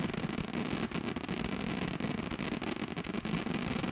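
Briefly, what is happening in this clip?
Aerial fireworks shells bursting in a dense, continuous barrage.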